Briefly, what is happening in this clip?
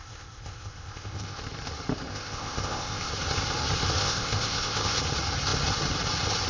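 Consumer firework ground fountains spraying sparks. Dense crackling comes first.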